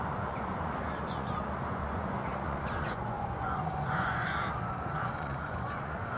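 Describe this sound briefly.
Crows cawing in short calls, with a distant siren wailing in long, slow sweeps that rise and fall in pitch several times, over a steady low rumble.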